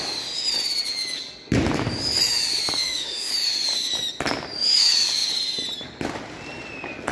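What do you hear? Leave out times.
Fireworks: whistling shots going up one after another, about a dozen high whistles that each fall slightly in pitch, often two in quick succession, among sharp bangs and crackles.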